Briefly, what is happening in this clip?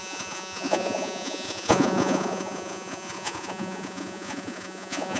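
Steady electric hum of a Datien CT-300E guillotine paper cutter running.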